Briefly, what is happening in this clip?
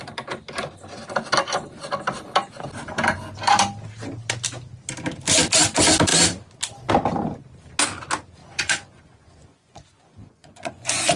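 Woodworking power tools one after another.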